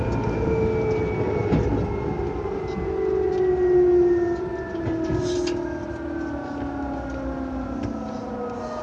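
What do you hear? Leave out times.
Running sound heard aboard a Seibu 2000 series electric train (set 2085F): the traction motors and gears whine over the wheel rumble, with a few sharp knocks. For the first part the whine holds its pitch at speed.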